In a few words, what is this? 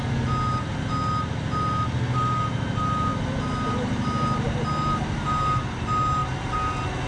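back-up alarm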